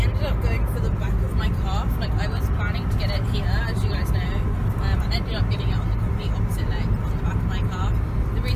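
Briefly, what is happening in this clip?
Steady low rumble of a car being driven, heard from inside the cabin: engine and road noise, with people's voices over it.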